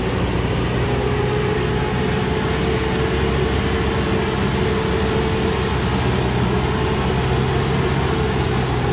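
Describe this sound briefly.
Diesel engine of a loaded Thaco Forland truck labouring up a steep dirt track, growing louder as it approaches.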